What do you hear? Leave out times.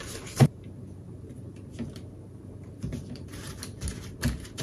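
A cabbage half scraped back and forth on a cabbage slicer over a plastic container.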